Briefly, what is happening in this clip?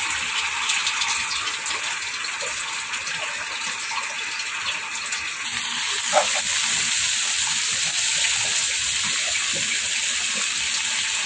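Tilapia and eggplant simmering in a pan: a steady bubbling, sizzling hiss of boiling liquid.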